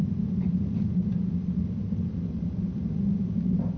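Proton rocket's engines heard from afar during ascent, a steady low rumble with no change in pitch.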